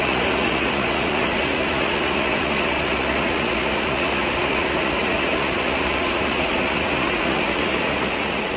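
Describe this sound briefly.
A 1961 Philips DP70 70 mm film projector running in its booth: a steady whirring mechanical hum with a few constant tones, unchanging throughout.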